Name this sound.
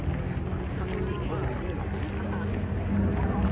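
crowd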